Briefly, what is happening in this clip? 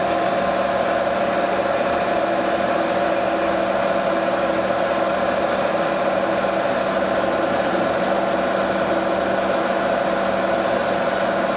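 Metal lathe running at a steady pitch with several tones held constant, its grooving tool cutting a thread relief groove into the spinning metal bar.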